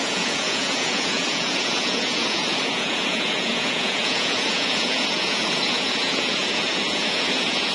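Steady rush of flowing water from a stream swollen by days of rain, an even hiss with no break or change.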